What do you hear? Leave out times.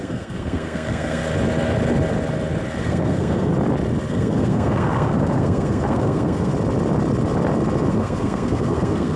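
Motorcycle engine running while riding over a rough dirt track, with wind buffeting the microphone.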